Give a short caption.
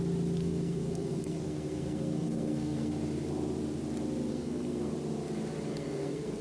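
A low, steady hum of several tones that slowly fades, with a few faint, short rustles of Cat5e wire pairs being untwisted by hand.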